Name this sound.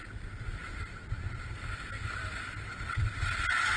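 snow sliding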